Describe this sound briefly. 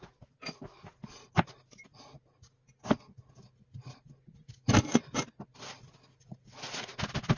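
Crinkle-cut potato chips tipped from a plastic colander onto paper towels and patted dry: scattered soft knocks and paper-towel rustling.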